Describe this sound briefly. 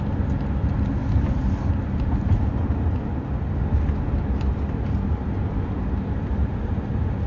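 Steady low rumble of a car in motion heard from inside the cabin: engine and road noise.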